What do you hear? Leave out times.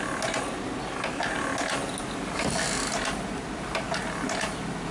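Baby swing clicking and ticking irregularly as it rocks.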